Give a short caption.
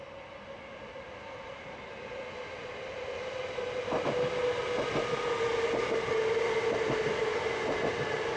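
NS Sprinter Lighttrain (SLT) electric multiple unit passing close by. A steady electric whine swells as it nears and sinks slightly in pitch as it goes past.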